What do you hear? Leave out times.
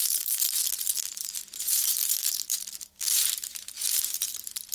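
Jewelry chains and small metal pieces jingling and rustling.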